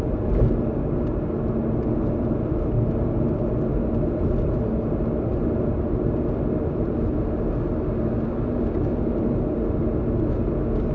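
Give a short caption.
Steady road and engine noise from inside a moving car's cabin: a low rumble with a steady hum.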